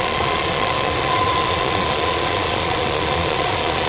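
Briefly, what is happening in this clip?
Diesel engines of heavy logging machinery running steadily as a crawler bulldozer skids a felled log up the trail with an excavator working nearby.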